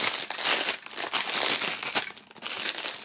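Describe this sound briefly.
Clear plastic film crinkling in bouts as hands pull it off a stainless steel hip flask.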